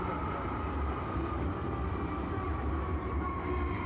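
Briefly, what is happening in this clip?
MTR Island Line M-Train's traction motors whining under electric braking, heard from inside the car over the rumble of the wheels.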